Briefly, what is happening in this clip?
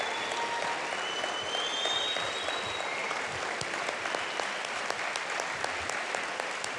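Large audience applauding.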